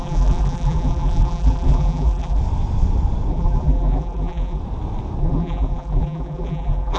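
Wind buffeting the microphone of a camera on a moving bicycle: a steady low rumble. A sudden, louder noise cuts in near the end and lasts under a second.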